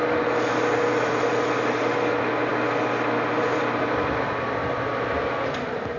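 Metal lathe running with a steady hum from its motor and drive, then shut off about five and a half seconds in: a sharp click sounds and the hum winds down to near quiet.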